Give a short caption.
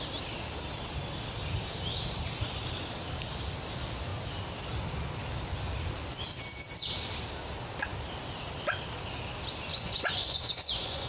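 Spring woods with birds calling.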